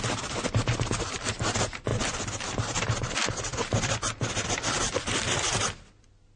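Pencil scratching on paper as the logo is sketched out: a dense, continuous run of scratches and small clicks that stops about five and a half seconds in. Near the end a loud low hum starts.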